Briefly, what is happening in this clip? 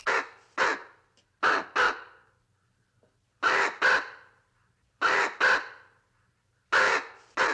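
A crow cawing: about a dozen and a half harsh calls, mostly in pairs.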